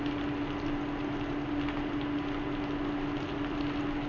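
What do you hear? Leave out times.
Steady hum of an induction cooktop's cooling fan, with a faint crackle from bitter gourd slices cooking in the pan.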